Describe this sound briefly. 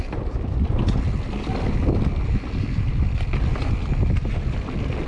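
Wind rushing on the microphone and the tyres and frame of a 2021 Giant Trance X 29 full-suspension mountain bike rumbling and rattling over a dirt singletrack at speed.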